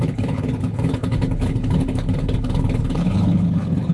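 Corvette V8 running with a choppy, lumpy exhaust note as the car pulls away, the engine swelling briefly about three seconds in.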